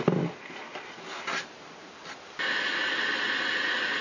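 Light clicks and rubbing as a blue AL-KO Octagon shock absorber and its bolt are handled against the metal holder on the axle swing arm. About two and a half seconds in, a louder steady hiss with a faint tone in it starts and runs until it cuts off sharply.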